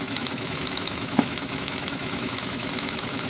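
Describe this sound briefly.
Teletype Model 33 ASR printing line after line of a program's output: a steady rapid clatter of the typing mechanism over its motor hum.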